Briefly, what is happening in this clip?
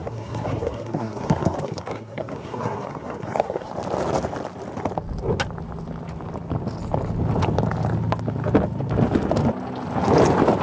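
Tyres of a Mercedes G580 electric SUV crunching and knocking over loose rock and gravel as it crawls a rough track, with a low steady hum underneath.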